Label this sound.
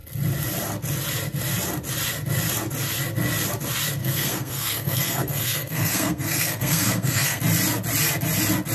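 sanding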